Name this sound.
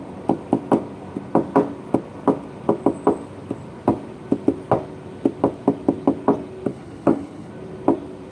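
table tapping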